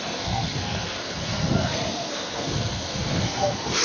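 The steady rush of a large waterfall crashing onto rock and pooled water, with low rumbling surges through the middle of the clip.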